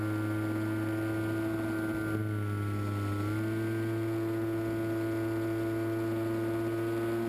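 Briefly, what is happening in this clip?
Motor and propeller of a radio-controlled flying wing, heard from a camera on board.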